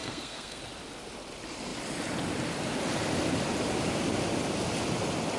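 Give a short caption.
Seagulls calling over waves breaking on a beach.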